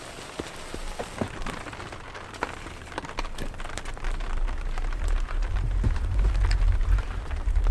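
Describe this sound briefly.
Steady rain falling.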